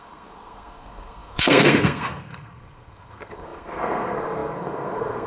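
A single rifle shot from a Savage Axis bolt-action in .270 Winchester: one sharp crack about a second in that echoes and dies away within a second. A steady rushing noise follows for the last two seconds and cuts off suddenly.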